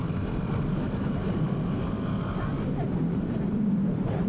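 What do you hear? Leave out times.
KTM Duke 390 single-cylinder engine running at highway speed, mostly covered by loud, steady wind rush on the mounted camera's microphone.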